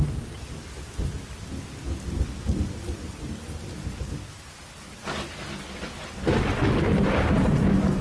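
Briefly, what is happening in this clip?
Thunderstorm: steady rain with several rolls of thunder rumbling in and fading.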